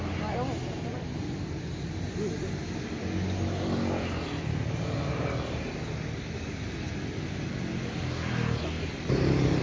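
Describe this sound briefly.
Road traffic on a busy city street: car and motorbike engines running past steadily.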